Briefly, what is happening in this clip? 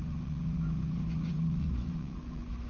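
A few faint, short clicks and light handling noises as a small plastic model engine held in a clamp is turned by hand, over a low steady hum.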